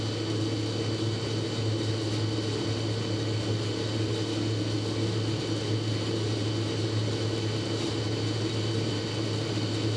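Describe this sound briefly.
Ransome heavy-duty turning-roll driver's AC variable-speed drive motor and gearing running with a steady hum and a thin high whine.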